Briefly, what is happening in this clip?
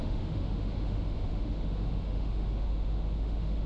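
Van cabin noise while driving on a wet road.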